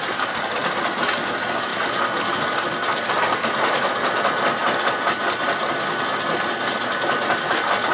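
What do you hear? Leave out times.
Steady rushing noise with a dense, rapid ticking rattle running through it, from a sailing yacht under way.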